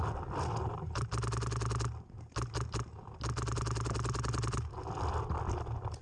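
Paintball markers firing in fast strings of pops, over a steady rumble and scraping movement noise from the player's mask-mounted camera.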